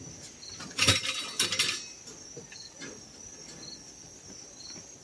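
Insects trilling steadily in a high, thin continuous tone, with short fainter chirps every second or so. A loud burst of scuffing noise sounds about a second in and lasts about a second.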